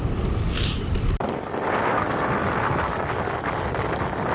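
Wind buffeting the microphone of a camera on a moving bicycle: a low rumble that cuts off suddenly about one and a half seconds in, leaving a steady rushing noise of wind and riding.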